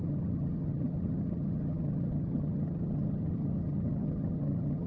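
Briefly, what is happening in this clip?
Triumph Scrambler 1200 XC's parallel-twin engine running steadily under way, loud and close.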